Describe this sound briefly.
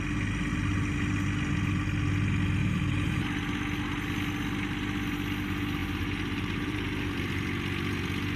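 John Deere compact tractor's diesel engine running steadily as it drives a front-loader hay fork into piles of grass clippings and lifts a load.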